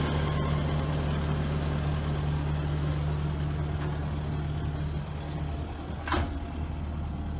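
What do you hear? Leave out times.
The Kubota SVL75-2's 74 hp four-cylinder turbocharged diesel (Kubota V3800) running steadily with a low, even drone.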